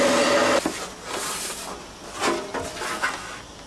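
A power grinder grinding metal and throwing a shower of sparks, a loud hiss with a steady tone in it that stops about a second in. After it come quieter, mixed handling sounds.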